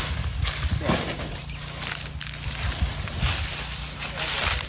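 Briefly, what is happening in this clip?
Banana plant trunk being chopped with a blade.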